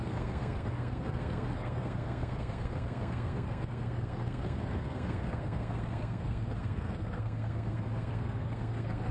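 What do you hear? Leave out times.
Motorcycle riding at highway speed, heard from its onboard camera: a steady low engine drone under constant heavy wind noise on the microphone.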